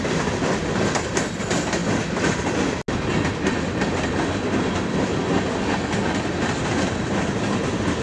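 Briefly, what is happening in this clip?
Freight train of open-top gondola cars rolling past close by: a steady rumble of steel wheels on rail with rapid clickety-clack over the rail joints.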